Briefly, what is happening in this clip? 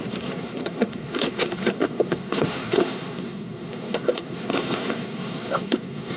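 GoPro Hero 3 retail packaging of clear plastic and cardboard being broken open by hand: scattered crinkling, tearing and clicking.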